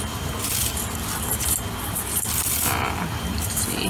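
Small Christmas ball ornaments and their wire being handled on a table, giving scattered light clinks and rattles over a steady low background hum.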